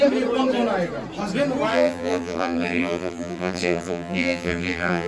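A man speaking Hindi through a handheld microphone, with other voices chattering in the background.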